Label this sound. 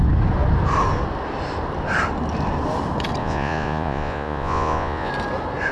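wind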